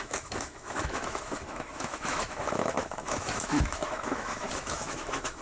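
A tight-fitting styrofoam (expanded polystyrene) box lid being pried and pulled by hand: the foam squeaks and creaks as it rubs, with scattered crackles and clicks as the edges crumble, and a short low squeak about four seconds in.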